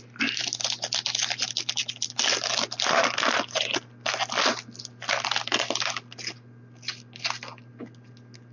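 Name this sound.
foil wrapper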